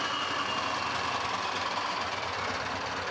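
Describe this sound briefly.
Scania R-series V8 diesel truck engine running at low revs, never revved hard.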